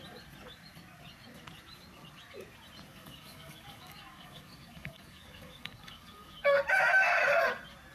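A rooster crows once, loudly, for a little over a second near the end, with faint clucking before it.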